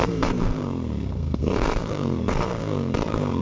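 Royal Enfield Continental GT 650 parallel-twin with a loud modified exhaust, revved in a series of quick throttle blips about a second apart: each time the engine note climbs sharply and falls away, with pops and crackles from the exhaust as the revs drop.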